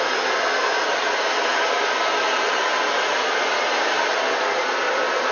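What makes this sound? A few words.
hair dryer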